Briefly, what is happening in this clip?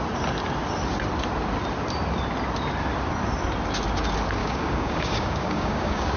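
Hushed outdoor quiet with a few faint bird chirps and scattered small clicks.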